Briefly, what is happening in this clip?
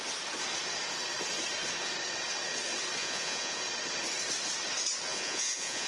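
Loaded-train sound of Union Pacific covered hopper cars rolling past at close range: a steady, loud rumble and rattle of steel wheels on the rails.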